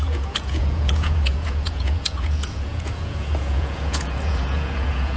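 Close-miked chewing of a mouthful of food: irregular wet clicks and crunches over a steady deep rumble.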